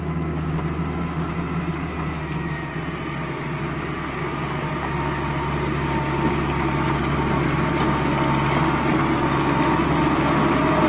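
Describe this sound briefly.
Valtra 8050 forestry tractor's SISU 620DS six-cylinder 6.6-litre diesel running steadily as the tractor drives past with its forwarding trailer.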